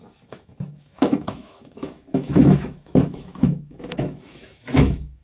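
Cardboard boxes being handled: the laptop's retail box is slid out of its brown shipping carton and set down on a table, giving an irregular run of soft knocks, scrapes and rustles.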